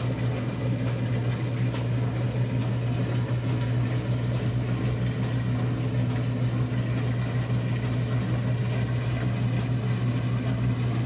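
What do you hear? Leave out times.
1957 Blackstone 350 automatic washer running with a steady motor hum and water sloshing around the load of clothes in its stainless tub.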